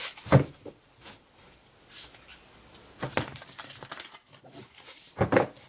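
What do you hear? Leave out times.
Deck of oracle cards being shuffled by hand, in several short bouts of flicking and rustling.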